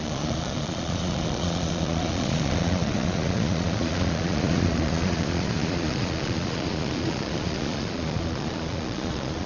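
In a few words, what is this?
ocean surf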